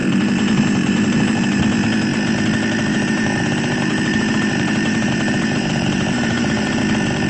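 Shinzo two-stroke chainsaw engine idling steadily, running normally again now that the part behind its hard starting has been replaced.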